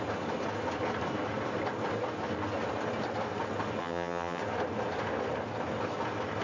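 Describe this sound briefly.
Miniature steam locomotive running along narrow-gauge track, its exhaust and wheels on the rails making a continuous, steady noise.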